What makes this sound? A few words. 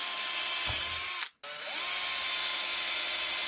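cordless drill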